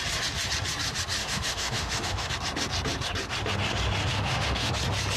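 220-grit sandpaper rubbed by hand over the rusty front fender of a Honda Civic, in quick, even back-and-forth strokes, stripping the rust down to bare metal before body filler.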